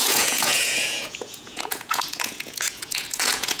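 Foil Pokémon TCG booster-pack wrapper being torn open and crinkled by hand: a dense burst of crinkling and tearing in the first second or so, then softer, scattered crinkles and clicks.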